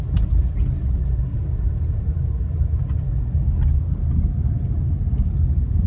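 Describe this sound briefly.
Low, steady rumble of a car rolling slowly across a parking lot, heard from inside the cabin, with a few faint ticks.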